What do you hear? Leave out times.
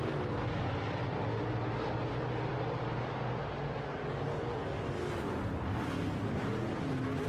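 A pack of dirt-track race cars racing, their V8 engines running hard in one continuous mix, with the pitch rising and falling as the cars come through the turns and past.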